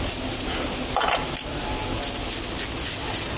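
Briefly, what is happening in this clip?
Hand tools being worked in a car's engine bay, engine off.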